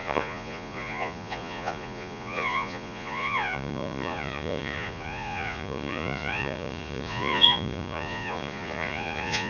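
Newborn Dogue de Bordeaux puppy squeaking: short, high, wavering cries that rise and fall in pitch, about two a second.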